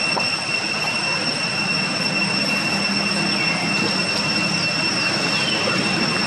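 Steady high-pitched insect drone over an even outdoor hiss, with a few faint falling chirps around the middle.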